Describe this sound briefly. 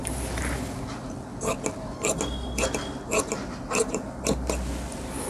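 Tailor's scissors cutting through blouse fabric.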